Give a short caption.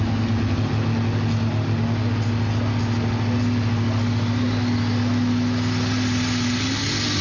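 Turbocharged light super stock pulling tractor running loud at full power through a pull.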